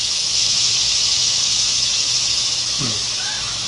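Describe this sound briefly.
Steady high-pitched insect chorus with a low hum underneath.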